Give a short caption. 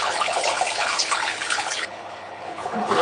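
A toilet flushing.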